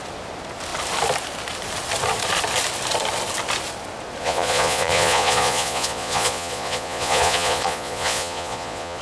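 Two bull moose sparring, their antlers clacking and rattling together in a run of irregular sharp knocks, the loudest about halfway through.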